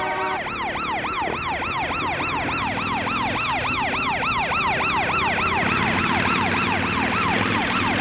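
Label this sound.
police siren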